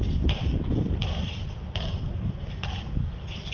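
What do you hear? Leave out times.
Basketball bouncing and sneakers scuffing on an outdoor concrete court during play.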